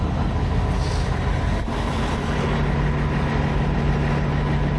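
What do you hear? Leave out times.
Large diesel truck engine running steadily at idle.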